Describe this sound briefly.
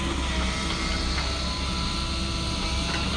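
2015 Komatsu PC138US-10 hydraulic excavator's diesel engine running under hydraulic load.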